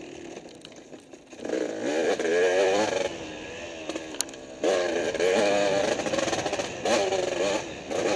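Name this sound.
dirt bike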